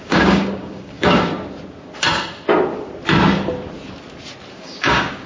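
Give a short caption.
Heavy 14-pound sledgehammer striking metal.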